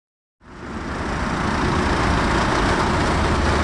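Volkswagen Transporter van's engine running steadily with a low hum. It cuts in about half a second in and swells up over the next second.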